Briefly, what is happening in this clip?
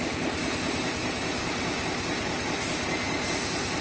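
Dinglong FFG-TP920 flexo printer folder gluer running in production: a loud, steady, fast rhythmic mechanical clatter.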